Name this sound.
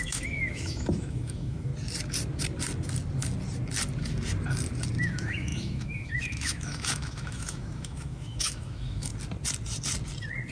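stream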